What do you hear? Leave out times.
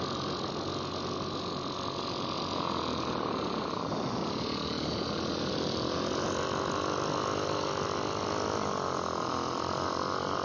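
Fishing boat's engine running steadily at a low, even speed, with surf breaking.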